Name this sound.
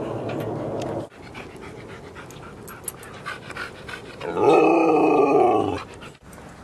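dog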